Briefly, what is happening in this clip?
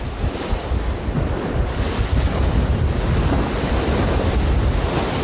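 Lake waves washing on the shore under strong wind that buffets the microphone with a steady low rumble.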